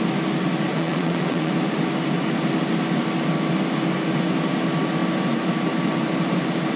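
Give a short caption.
Wood lathe running steadily at high speed, a rag held against the spinning turned wood to burn in friction polish. A constant whir with a steady hum and no change in speed.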